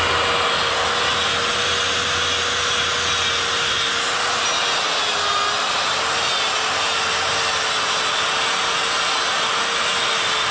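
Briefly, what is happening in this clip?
Handheld electric die grinder with a carving burr running steadily and cutting into wood: a constant whine over the hiss of the burr on the wood.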